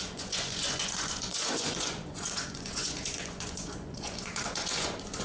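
Foil wrapper of a trading-card pack crinkling and crackling as hands tear it open, in irregular bursts with the loudest flurry about one and a half seconds in.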